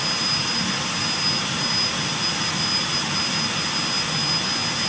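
CO2 laser paper-cutting machine running: a steady whoosh of air with a constant high-pitched whine over it.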